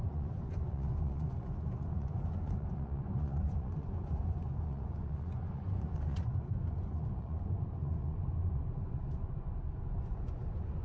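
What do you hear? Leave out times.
Steady low rumble of a car driving on a paved road, heard from inside the cabin: engine and tyre noise at cruising speed.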